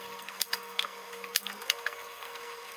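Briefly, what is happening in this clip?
Irregular sharp clicks and taps of metal canvas pliers and hands working on a wooden stretcher frame, over a faint steady hum.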